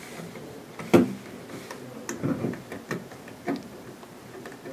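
Small clicks and taps of fingers handling stacked circuit boards while turning a small screw in by hand. The sharpest click comes about a second in, followed by a scatter of lighter ticks.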